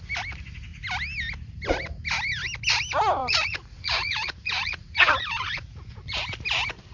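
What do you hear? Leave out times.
A white-plumaged grey francolin (white teetar) calling.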